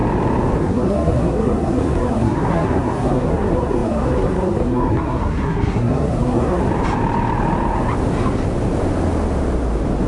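Mazda Miata on all-terrain tyres driven hard through an autocross course: steady engine, road and wind noise, with the tyres squealing in short spells at the start, about five seconds in, and from about six and a half to eight seconds in.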